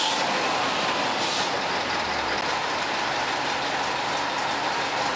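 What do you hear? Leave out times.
Heavy diesel fire trucks, among them a Tatra fire tanker, running and driving past, a loud steady engine noise with a few short hisses of air.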